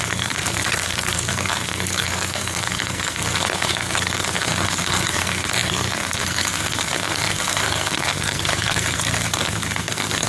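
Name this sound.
rain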